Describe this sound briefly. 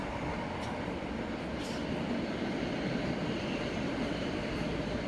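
Tokyo Metro subway train heard from inside the car.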